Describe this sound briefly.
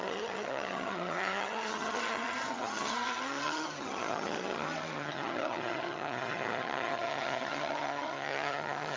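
Several autocross racing buggies' engines revving high, their pitch repeatedly rising and falling through gear changes as the cars race around the track.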